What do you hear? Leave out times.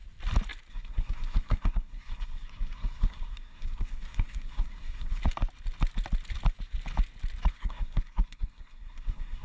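Mountain bike riding fast down a rough dirt trail: a constant, irregular clatter of knocks and rattles as the bike hits bumps and roots, with wind rumbling on the microphone.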